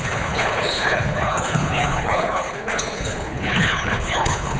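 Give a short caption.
Echoing gymnasium sound: voices of players and onlookers talking and calling, with balls bouncing and slapping on the hardwood floor throughout. A short high-pitched tone sounds several times.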